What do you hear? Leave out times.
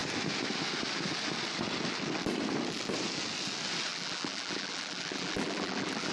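Large fireworks display going off without pause: many shell bursts and crackles overlapping, with sharper bangs standing out now and then.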